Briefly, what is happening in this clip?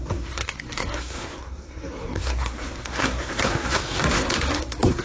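Frosted plastic zip-lock bags crinkling as a hand reaches in and pulls out a sports top.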